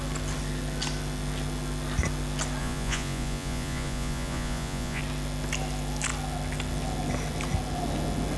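Eating rice by hand from a steel plate: scattered soft clicks as fingers mix the food on the plate, with chewing mouth sounds, over a steady low hum.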